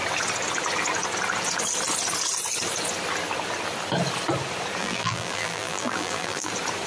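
Tamarind water poured faintly into a pan of simmering curry, then a few light knocks of a wooden spatula against the pan about halfway through.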